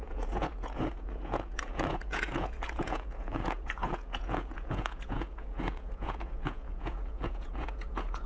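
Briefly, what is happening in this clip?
Close-miked mouth sounds of eating soft jelly: wet biting, chewing and squishing.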